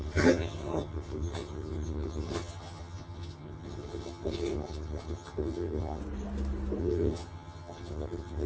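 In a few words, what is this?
pigeon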